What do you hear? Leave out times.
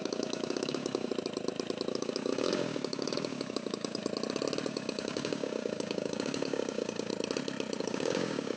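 DLE 35cc single-cylinder two-stroke petrol engine of a large RC Corsair model running on the ground as the model taxis.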